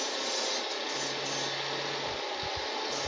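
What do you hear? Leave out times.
Angle grinder grinding rust off a steel pipe, a steady high grinding noise.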